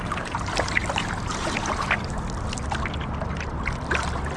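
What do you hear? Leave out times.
Water splashing and trickling around a stand-up paddleboard being paddled, with many small irregular splashes and drips over a steady low rumble.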